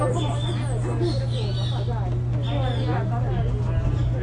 Cra., Medellín, Antioquia, Colombia - Kiosco Comunicación Universidad de Medellín
Conversaciones en el kiosco de comunicación en un día soleado.
Sonido tónico: Personas conversando y pájaros cantando.
Señal sonora: Botella de vidrio, puerta de microondas.
Se grabó con una zoom H6, con micrófono XY.
Tatiana Flórez Ríos - Tatiana Martínez Ospino - Vanessa Zapata Zapata